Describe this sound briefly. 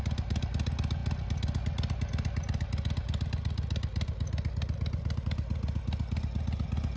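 Harley-Davidson Sportster XLH 883's air-cooled V-twin engine idling steadily.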